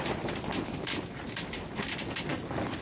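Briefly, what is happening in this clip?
Green plastic fan rake dragging and scraping through loose soil in irregular strokes, with small crackles and clicks from clods and stones as the bed is levelled.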